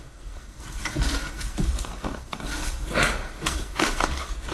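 Handling noise of snap-on plastic struts being fitted to the tail of a foam RC airplane: scattered light clicks and taps over low rubbing and rumble.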